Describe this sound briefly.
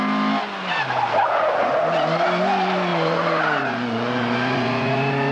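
Mk1 Ford Escort rally car driven flat out: its engine revs hard, the pitch falling as the driver lifts or brakes and climbing again under acceleration, several times over, while the tyres squeal through the slides.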